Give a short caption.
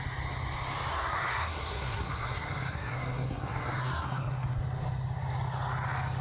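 EMD diesel-electric freight locomotives approaching, their engines giving a steady low drone that grows gradually louder.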